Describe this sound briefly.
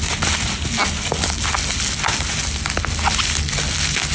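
Plastic bubble wrap crinkling and crackling as it is pulled off a boxed phone case by hand.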